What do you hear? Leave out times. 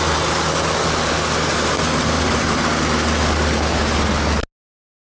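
Steady rushing of a partly frozen river's open water running between ice and snow.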